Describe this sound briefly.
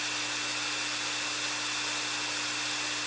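Hair dryer running steadily: a constant rush of air with a steady high whine and a low hum beneath it.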